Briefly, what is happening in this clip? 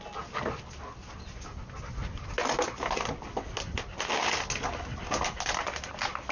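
Several dogs, Rottweilers among them, panting close to the microphone.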